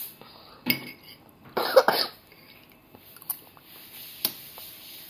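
A short cough about one and a half seconds in, with a smaller one about half a second in, then a few faint clicks of a metal spoon against a bowl.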